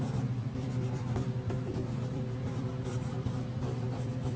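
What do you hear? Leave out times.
Orange crayon scratching on paper in quick back-and-forth shading strokes, faint, over a low steady hum.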